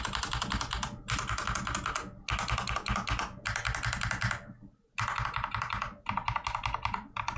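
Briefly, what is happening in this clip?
Fast typing on a Mountain Everest Max mechanical keyboard with lubed Cherry MX Speed Silver linear switches and doubleshot PBT pudding keycaps.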